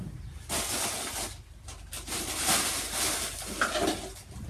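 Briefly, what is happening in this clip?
Plastic dishes and cups being rummaged through: irregular rustling with a few light knocks.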